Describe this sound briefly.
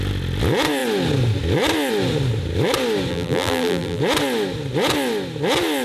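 Litre-class inline-four superbike engine idling.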